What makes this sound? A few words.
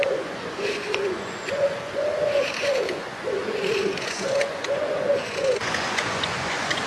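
pigeon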